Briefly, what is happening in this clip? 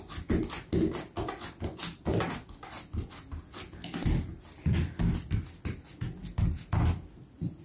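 Hands pressing and patting a ball of dough flat on an oiled granite countertop.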